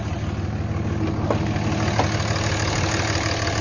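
The 2007 Dodge Ram 2500's 5.9-litre Cummins inline-six turbo diesel idling steadily, growing gradually louder, with two light clicks in the middle.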